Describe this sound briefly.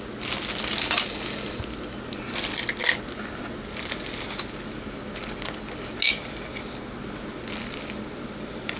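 Loose plastic and chrome-plated model kit parts clicking and clattering against one another and the tabletop as they are picked up and sorted by hand. Irregular sharp clicks come between short stretches of shuffling.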